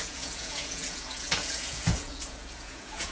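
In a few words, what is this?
water tap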